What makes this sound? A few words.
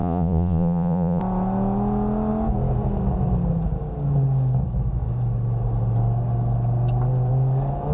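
car engine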